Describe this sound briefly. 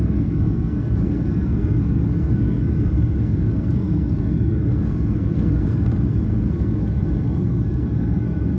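Airliner cabin noise as the plane speeds down the runway: a steady, deep rumble of engines and wheels, with a faint steady whine above it.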